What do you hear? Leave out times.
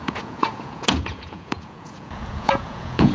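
Tennis ball rallied against a PROflex tennis backboard.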